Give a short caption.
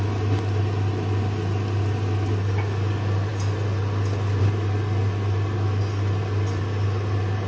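Steady low hum and whir of a kitchen appliance running by the stove.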